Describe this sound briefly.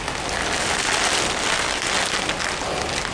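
Handling noise: rustling and scraping of hands moving a plastic laptop case, with a few sharp clicks.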